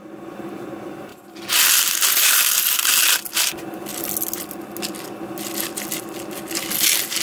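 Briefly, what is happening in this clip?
Dry rice noodles and their packaging being handled: crinkling, cracking and rubbing.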